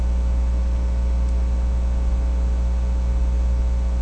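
Steady low electrical hum, like mains hum picked up by the recording, over a faint even hiss; it neither starts, stops nor changes.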